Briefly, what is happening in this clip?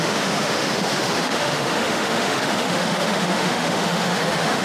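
Rapids of a fast mountain river rushing over rocks: a steady, even rush of water that does not change.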